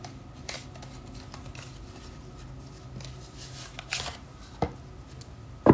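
Oracle card deck being taken out of its cardboard box and handled: soft rustling with a few light clicks and taps, a small cluster about three and a half seconds in and the loudest right at the end, over a faint steady hum.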